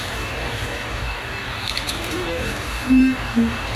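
A few light clicks of a beaded chain necklace being handled, over a steady background hiss, with a short low hum a little after three seconds in.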